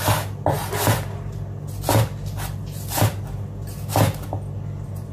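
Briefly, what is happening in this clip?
A cleaver chopping chilies on a wooden cutting board: sharp, irregular knocks over a steady low hum.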